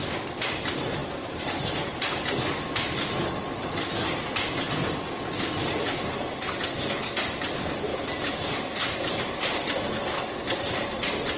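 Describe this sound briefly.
Burger-bun production line machinery, with plastic modular conveyor belts and bun-handling mechanisms, clattering steadily with many rapid clicks and knocks.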